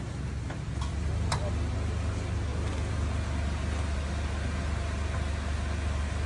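Minivan engine idling: a steady low hum that gets a little louder about half a second in, with a few light clicks around then.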